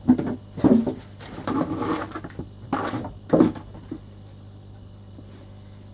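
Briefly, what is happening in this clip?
A steady low electrical hum from the pond's submersible pump.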